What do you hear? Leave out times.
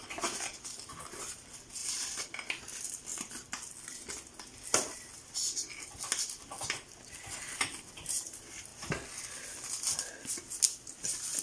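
Rustling, scratching and irregular clicks of a curly wig's hair and cap being handled and rubbed against a foam mannequin head close to the microphone.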